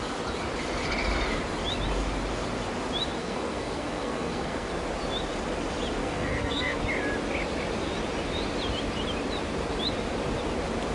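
Diesel locomotive engine running at idle, a faint steady hum, with small birds chirping briefly again and again.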